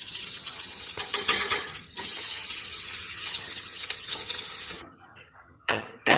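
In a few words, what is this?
sizzling ghee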